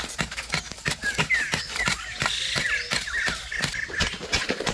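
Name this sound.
digging tool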